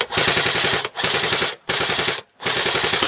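A rifle right beside the camera firing on full auto in about five rapid bursts, each half a second to a second long, at roughly fifteen to twenty shots a second.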